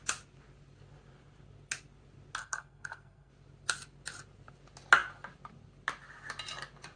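Scattered light taps and clicks of paintbrushes knocking against small plastic paint pots and a glass baking dish, about one every second, with a short rustle about six seconds in.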